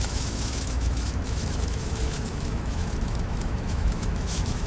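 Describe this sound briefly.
Aluminium foil crinkling and crackling in quick, irregular bursts as it is squeezed and wrapped by hand around a vine stem, over a steady low rumble.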